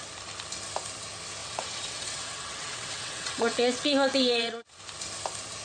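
Mutton, tomatoes and masala frying in oil in a metal pot, with a steady sizzle and a few light clicks as shredded cabbage is added by hand. A woman's brief words come about three and a half seconds in, and the sound cuts out for a moment just after five seconds.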